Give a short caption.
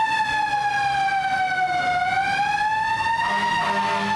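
Siren of a vintage American tractor-drawn aerial ladder fire truck.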